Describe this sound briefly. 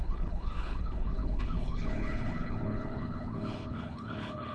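Emergency-vehicle siren.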